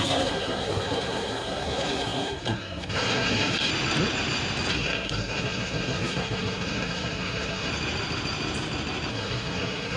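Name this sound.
machinery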